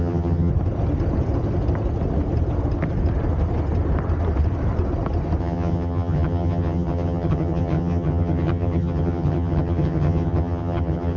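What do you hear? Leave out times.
Steady vehicle running noise, heaviest in the low end, with a faint steady hum and no distinct exhaust beats.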